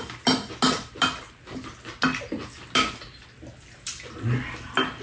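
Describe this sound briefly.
Spoons tapping and scraping against ceramic bowls and a frying pan while kimchi rice is scooped and mixed.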